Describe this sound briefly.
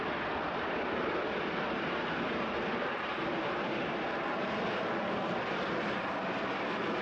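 Loud, steady jet roar from the Rolls-Royce Pegasus vectored-thrust turbofans of EAV-8B+ Harrier II jump jets in flight.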